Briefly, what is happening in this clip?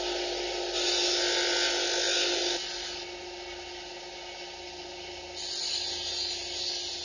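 An electric woodworking machine running with a steady hum.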